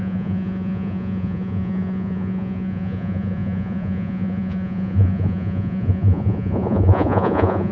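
Motorboat engine running steadily at cruising speed, with a louder rush of wind and water noise swelling for a second or two near the end.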